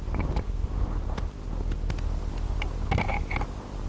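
Branches, twigs and leaves rustling and snapping close to the microphone as a person pushes through dense undergrowth, with scattered sharp clicks and a louder cluster of snaps about three seconds in, over a steady low hum.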